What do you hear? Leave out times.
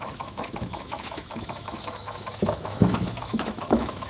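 Nigerian dwarf goat kids scuffling and clattering their hooves on wooden boards and gravel as they jostle at a bottle rack: a busy run of irregular knocks and patters.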